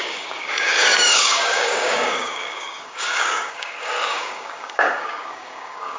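Scuffing and scraping on a gritty, dusty floor with rustling and a few sharp knocks, the loudest about four and a half seconds in.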